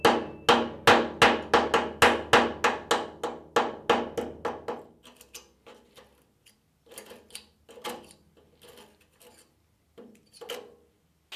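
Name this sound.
power tool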